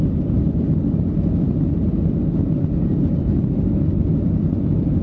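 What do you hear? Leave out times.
Cabin noise of a Boeing 737-800 climbing after takeoff: its two CFM56-7B27 turbofans and the rushing airflow make a steady low rumble inside the cabin.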